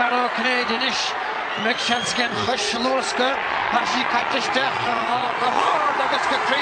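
Match commentary: a man's voice talking continuously over steady background crowd noise from a football ground, with a few short knocks.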